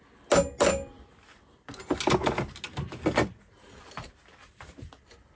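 Two sharp hammer blows on a steel puller, metal on metal with a brief ring, as it is shock-loaded to pull the clutch front plate off a Denso 7SB16C AC compressor's shaft. About two seconds in comes a run of metallic clinks and rattles, then a few faint ticks.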